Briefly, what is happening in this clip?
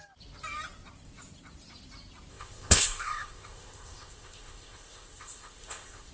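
Four shots from a .22 CO2-powered hammer-type airgun firing pellets, each a single sharp crack. They come at uneven intervals.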